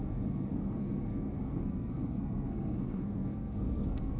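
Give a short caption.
Steady cabin noise of an Airbus A330-300 in descent: the jet engines' drone and the rush of air past the fuselage.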